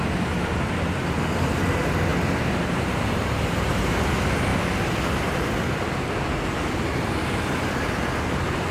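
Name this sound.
traffic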